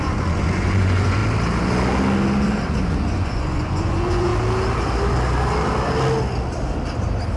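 A motor vehicle running over a loud low rumble, its pitch rising steadily for a few seconds as it speeds up, then dropping out about six seconds in.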